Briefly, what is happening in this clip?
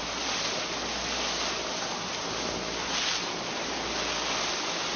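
Steady rush of wind and water heard from the deck of a moving boat.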